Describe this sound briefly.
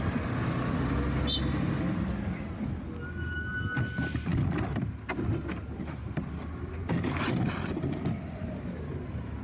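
Mack LEU rear-loader garbage truck's diesel engine running, its pitch rising and falling.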